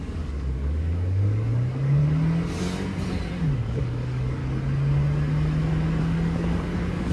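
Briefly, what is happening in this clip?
VW Passat 1.8T turbocharged four-cylinder on its stock exhaust, heard from inside the cabin, accelerating through the gears, the engine pitch climbing and dropping at each shift, with a short turbo blow-off valve whoosh at the gear changes, about three in all.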